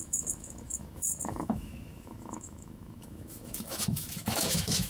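Ginger kitten purring, a low, faint rumble, while paws and toys scuff and clatter on a wooden floor, with a burst of louder clatters near the end.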